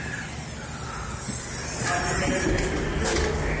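Boat's front door being swung open on gas-spring struts: a low rumble that slowly builds toward the end, with a faint high hiss over the first couple of seconds.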